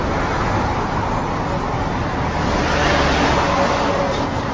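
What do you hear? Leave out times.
Steady road traffic noise from a city street, a continuous rush.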